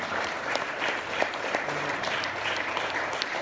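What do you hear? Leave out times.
Congregation applauding steadily, many hands clapping at once.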